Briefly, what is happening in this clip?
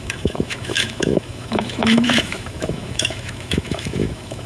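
Spoon and clear plastic cups being handled: scattered light clicks, taps and knocks.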